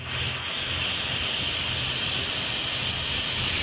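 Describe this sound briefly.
Aerosol can of brake cleaner spraying: a couple of short spurts.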